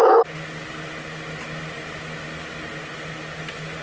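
A dog's single short bark, then a steady low hum with faint hiss: room tone.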